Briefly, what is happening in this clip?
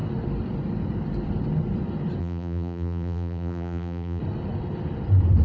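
Steady low rumble inside the cabin of an Airbus A320-232 as it rolls slowly on the ground, from its IAE V2500 engines and the wheels on the wet pavement.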